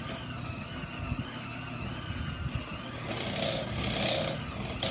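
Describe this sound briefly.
Electric hand mixer running steadily, its beaters working flour into a soft, thick butter-and-sugar cookie dough in a mixing bowl.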